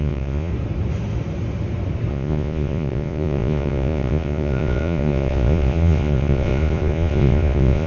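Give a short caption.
Keihan 600 series train running along the track.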